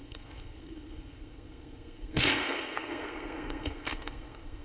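.22 Long Rifle rifle fired once about two and a half seconds in: a sharp crack with a tail of echo that dies away over about a second. Two smaller sharp clicks follow about a second and a half later.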